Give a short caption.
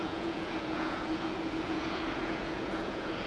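Jet airliner's engines running, a steady noise with one strong low steady tone.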